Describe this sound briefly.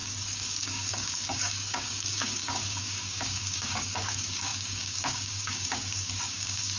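Minced garlic sizzling in hot oil in a nonstick frying pan, being fried until it browns. A wooden spatula stirs it, scraping and clicking against the pan.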